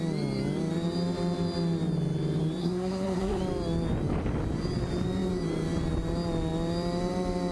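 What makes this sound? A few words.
quadcopter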